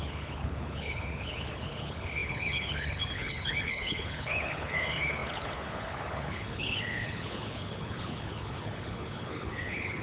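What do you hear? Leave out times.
Small birds calling at dawn.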